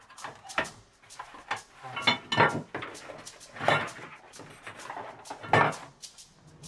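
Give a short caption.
Objects being handled and set down on a workbench: a scatter of clattering knocks and clinks.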